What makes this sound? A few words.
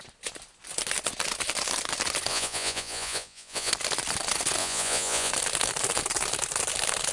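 rustling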